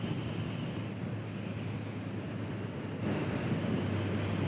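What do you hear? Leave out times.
Wind noise rushing over the microphone on a moving motorcycle, with the Honda CB750 Nighthawk's inline-four engine running as a steady low drone underneath.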